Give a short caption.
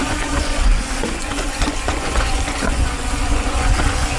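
Mountain bike rattling and knocking over loose rock on a descent, with wind buffeting the microphone and a steady hum running underneath.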